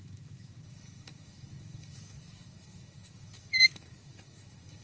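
Outdoor background of a steady low rumble and a thin, high, steady insect drone. A little under four seconds in, one short, loud, high-pitched beep cuts through.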